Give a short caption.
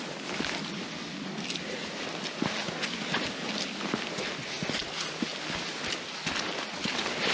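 Footsteps of a hiker walking up a dirt and gravel mountain trail: an irregular series of scuffs and crunches.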